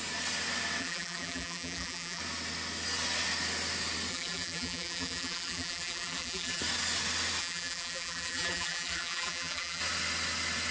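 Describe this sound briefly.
Band saw running with a steady motor hum, its blade cutting thin wooden slats one after another.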